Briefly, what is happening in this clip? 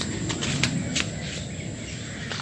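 Birds chirping outdoors.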